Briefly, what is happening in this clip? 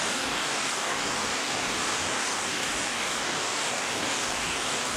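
Steady light rain: an even hiss of many small raindrops.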